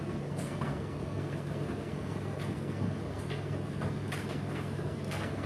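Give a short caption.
Indesit IDC8T3 condenser tumble dryer running mid-cycle: a steady low motor and fan hum with frequent irregular light clicks throughout.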